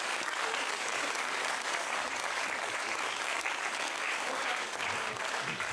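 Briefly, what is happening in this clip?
Theatre audience applauding: many hands clapping in a dense, steady patter.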